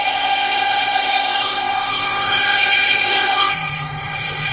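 CNC router running as it cuts a groove in a foam sheet: a steady whine made of several high tones. About three-quarters of the way in the sound shifts, turning slightly quieter with a lower hum added.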